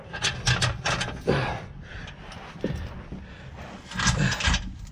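Steel chain clinking and rattling in short, irregular clicks and scrapes as it is wrapped through a spare wheel to lock it against theft, with a louder flurry of rattling about four seconds in.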